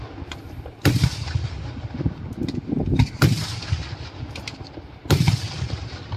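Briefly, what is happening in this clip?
Daytime fireworks display.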